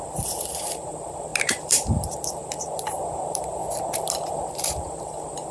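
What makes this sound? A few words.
plastic bottle cap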